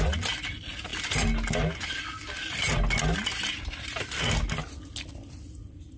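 Borehole pipe being plunged up and down by hand to bore a hand-pump well: four strokes about a second and a half apart, each a metallic clank and thud with a splash of water and mud. The strokes stop about four and a half seconds in.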